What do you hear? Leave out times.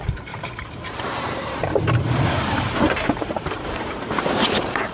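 Dog eating dry kibble from a plastic bowl: irregular crunching and clicking as it chews.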